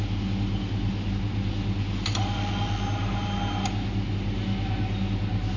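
Steady low engine-like rumble, with a short whine lasting about a second and a half from a little over one and a half seconds in, which starts and stops with a click.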